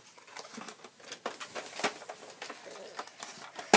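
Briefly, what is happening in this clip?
Handling noise from a Mega Nerf blaster: scattered clicks and rustling, with a few sharp clacks standing out.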